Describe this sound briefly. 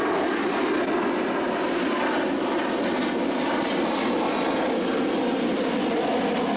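A small boat's outboard motor running steadily, an unbroken engine drone.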